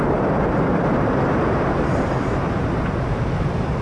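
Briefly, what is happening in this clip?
Heavy sea surf breaking on a pebble beach: a loud rush that swells and fades as each wave comes in.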